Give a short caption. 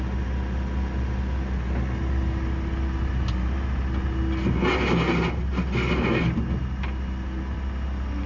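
Bobcat T66 compact track loader's 2.4-litre four-cylinder turbo diesel running steadily, with a hydraulic whine, as the machine works its bucket and turns on its tracks.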